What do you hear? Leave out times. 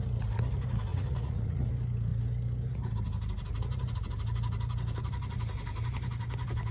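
Off-road vehicle engine running low and steady at crawling speed, heard from inside the vehicle.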